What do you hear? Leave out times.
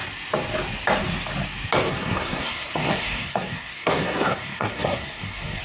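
A metal spoon stirring in an earthen clay pot, with irregular light clicks and scrapes as it knocks against the pot, over a faint sizzle. The spice powders are being mixed into the onion-tomato masala frying in oil.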